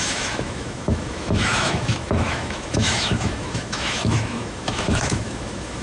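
Silicone spatula stirring flour-and-water batter in a metal saucepan: faint scraping swishes with light knocks against the pan about once or twice a second.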